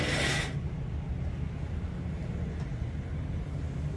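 Steady low rumble of street traffic, opened by a brief loud hiss lasting well under a second.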